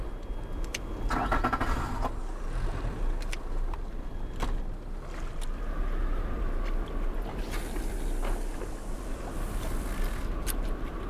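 Small boat's outboard motor running steadily, with water and wind noise over it and a brief rattle about one and a half seconds in.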